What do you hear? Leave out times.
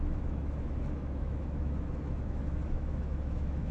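Road and engine noise inside a moving vehicle's cabin: a steady low rumble that does not rise or fall.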